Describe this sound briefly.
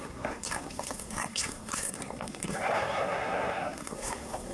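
Close-up eating sounds of cold ramen noodles being slurped and chewed.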